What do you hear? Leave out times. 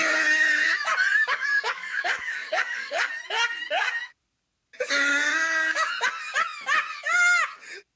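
A person laughing hard in three long bouts, each a fast string of "ha-ha-ha" pulses, with two short silent gaps between them.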